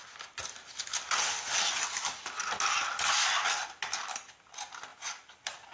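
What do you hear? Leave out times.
A cardboard box being opened and its clear plastic insert tray handled: scraping, rustling and crinkling with scattered clicks.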